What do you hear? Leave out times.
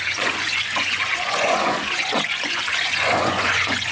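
Water spraying from a watering can's sprinkler rose onto soil in a fabric grow bag, splattering into the water pooled on the surface: a steady hiss with a few small splashes.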